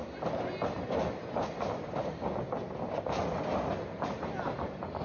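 Wrestling ring thuds and rattling as wrestlers move and land on the mat, with several sharp knocks in the second half, under continuous shouting from the crowd.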